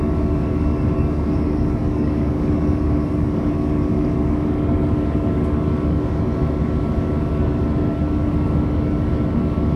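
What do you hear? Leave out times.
Airbus A320 jet engines heard inside the cabin during the climb after takeoff: a steady, even drone with a constant hum of held tones.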